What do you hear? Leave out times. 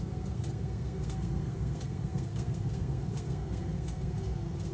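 Trane gas-pack heating unit running after burner ignition: a steady mechanical hum and rumble with faint, rapid ticking.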